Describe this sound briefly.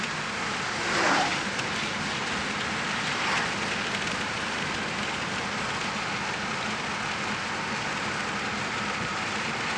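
Steady road noise inside a moving car's cabin at highway speed: a constant tyre and engine hum.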